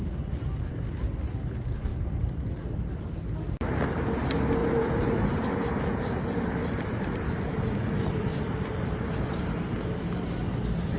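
Street ambience with a low, steady traffic rumble. The background changes abruptly about three and a half seconds in and again near the end.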